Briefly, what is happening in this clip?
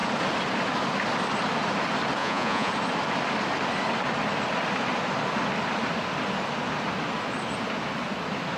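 Narrow-gauge steam train running past on a forest line, the sound of the train fading steadily as it moves away.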